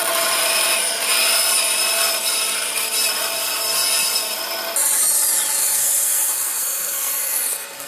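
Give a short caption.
Bandsaw cutting a series of cross-cuts into a wooden block. Its motor hum runs steadily while the rasping cut noise starts and stops with each pass of the wood through the blade.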